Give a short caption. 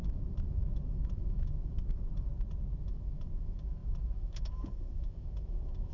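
Car driving slowly, heard from inside the cabin: a steady low rumble of engine and tyres on the road, with scattered light clicks and rattles.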